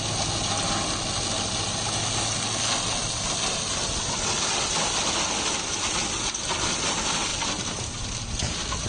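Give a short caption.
Deutz-Fahr Agrolux 80 tractor's four-cylinder diesel engine running under load, driving a PTO-powered Maschio Terminator 180 flail shredder that is chopping dry crop residue: a steady, dense mechanical din with a low engine hum.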